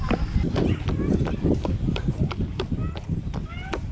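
Footsteps on the wooden planks of a rope suspension bridge: a run of sharp, hollow knocks, about three to four a second.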